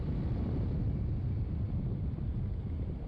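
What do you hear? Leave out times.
Motorcycle running on a ride along a road, under heavy wind buffeting on the microphone.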